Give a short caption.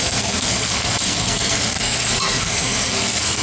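Chuck eye steak sizzling in a hot pan with garlic, herbs and freshly added butter melting in: a steady frying hiss with a few sharp little pops and spatters.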